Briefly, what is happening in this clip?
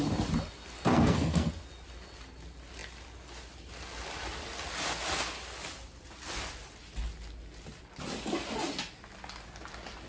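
Bubble wrap and plastic packing rustling and crinkling as it is pulled out of a cardboard box, in several separate bursts.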